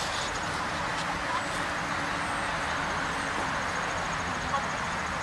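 Steady outdoor background noise, with a faint, high, rapidly pulsing trill that drops out for a while near the middle.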